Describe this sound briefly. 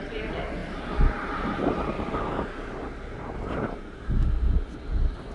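Wind buffeting the microphone in several sudden gusts over the ferry's steady low rumble on the open deck.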